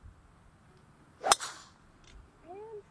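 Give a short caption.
A driver striking a golf ball off the tee.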